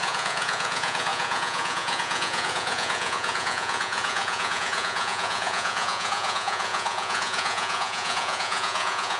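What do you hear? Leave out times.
Kawasaki Vulcan 1600 Mean Streak's V-twin engine being started: a couple of faint clicks.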